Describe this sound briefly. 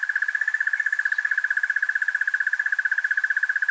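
Crested barbet calling.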